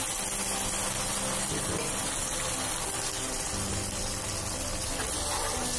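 Tomato masala sizzling steadily in a hot non-stick frying pan as a thin, mustard-tinged water is poured in, then stirred with a wooden spatula. A couple of sharp clicks sound against the pan.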